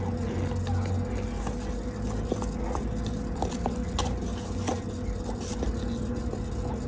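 Raw cornstarch being worked with a plastic spoon in a plastic tub and chewed: irregular small crunches and clicks over a low steady hum.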